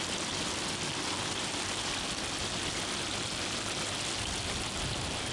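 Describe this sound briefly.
Pieces of trevally frying in a pan with black pepper and curry leaves, giving a steady sizzle as the fish's own water cooks off.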